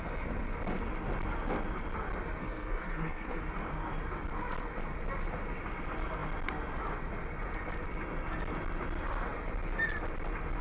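CN freight train of open-top hopper cars rolling past at close range: a loud, steady rumble and clatter of steel wheels on the rails, with one sharp click partway through.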